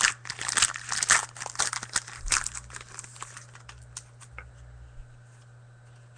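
A foil trading-card pack wrapper being torn open and crinkled, stopping about two and a half seconds in; after that, only a few faint clicks as the cards are handled.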